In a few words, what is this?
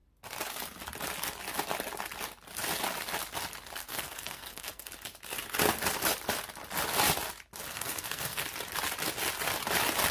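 plastic bag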